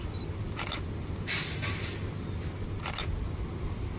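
Camera shutter clicking as a group photo is taken: two quick double clicks about two seconds apart, with a brief burst of noise between them.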